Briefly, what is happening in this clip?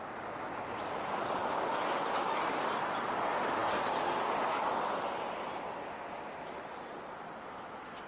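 Freight train boxcars rolling past, a steady rumble of wheels on rails that swells and fades several times.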